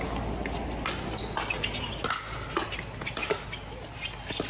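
Pickleball paddles striking a plastic pickleball in a rally, a string of sharp pops about two a second. Fainter pops come from games on neighbouring courts.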